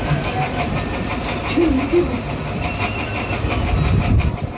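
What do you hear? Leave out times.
Steady machine-like hum and hiss with a few soft knocks.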